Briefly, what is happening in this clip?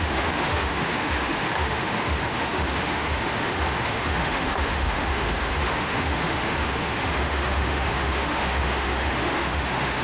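Kitchen knife slicing eggplant on a plastic cutting board, a few sharp taps of the blade on the board, over a steady rushing hiss.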